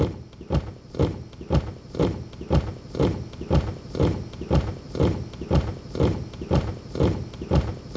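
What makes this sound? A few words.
footsteps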